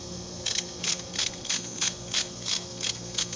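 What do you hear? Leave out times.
Orange lever chain hoist being pumped by hand.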